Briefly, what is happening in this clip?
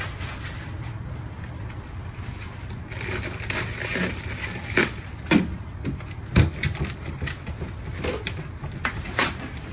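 Bagged ice being emptied from plastic bags into a plastic drum nearly full of water: ice cubes rattling and splashing, plastic bags crinkling.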